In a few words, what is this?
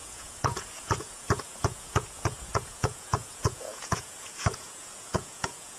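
knocking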